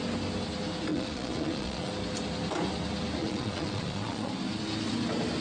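Steady workshop machine hum with a few light metal clicks and one sharp metallic knock about two and a half seconds in, as a steel shaft is handled in a lathe's four-jaw chuck.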